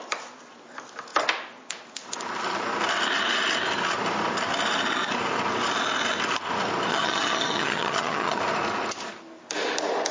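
A few sharp hammer taps on a plywood block, then a drill press running and boring into plywood for several seconds, easing off briefly about eight and a half seconds in before cutting again.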